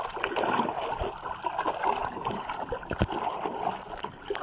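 Water sloshing and lapping against a small boat's hull, with scattered clicks and knocks throughout.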